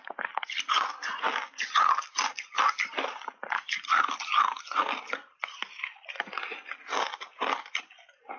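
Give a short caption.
Mouth crunching and chewing refrozen shaved ice with milk powder, close to the microphone: dense, irregular crunches with a couple of brief lulls.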